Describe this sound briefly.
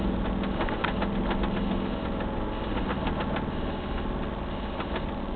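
Vehicle cabin noise from the inside as it drives over rough mine ground: a steady low engine and road rumble.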